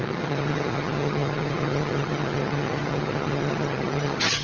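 A single .22 LR rifle shot, one sharp crack near the end, over a steady background hum.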